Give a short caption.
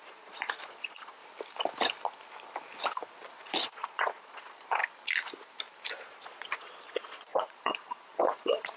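Close-up mouth sounds of a person eating spicy fire noodles: wet chewing with many small smacks and clicks.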